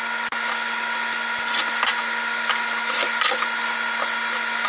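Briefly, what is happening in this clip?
Rotary cutter and acrylic ruler working on a fabric block on a cutting mat: a few short, sharp clicks and brief rasps as the ruler is set down and the blade is run through the fabric.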